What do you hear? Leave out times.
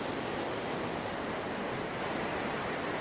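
River water rushing over rocks and stones in shallow rapids.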